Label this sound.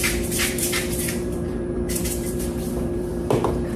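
pepper shaker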